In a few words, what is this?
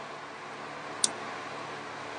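cutters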